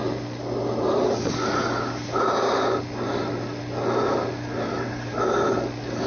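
A person breathing audibly through the nose close to the microphone: short, wheezy breaths about one a second, some with a faint whistle, over a low steady hum.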